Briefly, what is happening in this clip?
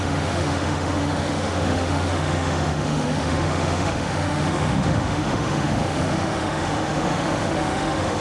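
Cat 6015B mining excavator's C27 diesel engine running as the machine digs and swings loads into dump trucks: a steady, deep, even drone.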